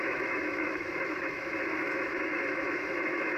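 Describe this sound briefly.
Steady hiss of band noise from an Icom HF transceiver's speaker on the 80-metre band, cut off sharply above the narrow SSB voice passband, with no voice in it.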